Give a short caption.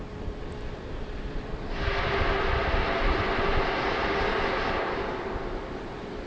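A steady rushing hiss from a Falcon 9 rocket venting propellant vapour on the launch pad.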